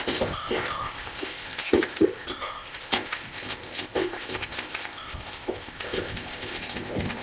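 A herd of goats crowding at grain pans: many short clicks and shuffles of hooves and munching, with a few brief low bleats scattered through.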